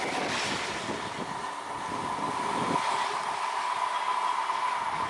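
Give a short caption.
Indian Railways EMU local trains passing on a double line.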